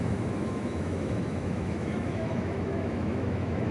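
Steady low rumble and hum of a passenger train standing at the platform.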